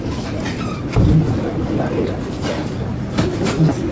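A single dull thump about a second in, over low background noise.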